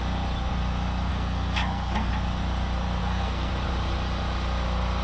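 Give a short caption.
A steady, unchanging engine hum at a constant pitch.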